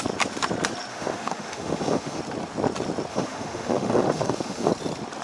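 Mountain bikes rolling over the planks of a wooden boardwalk: an irregular clatter of knocks as the tyres cross each board, with sharp clicks and rattles from the bikes.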